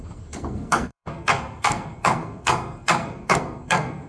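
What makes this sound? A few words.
hammer and chisel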